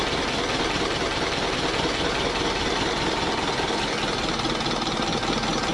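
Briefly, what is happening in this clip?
Old stationary engine running steadily at an even pace.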